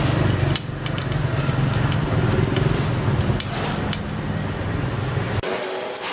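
A motor vehicle engine running steadily, with light metallic clicks of bicycle spokes and nipples knocking against the rim as a wheel is laced by hand. The engine noise cuts off abruptly about five and a half seconds in.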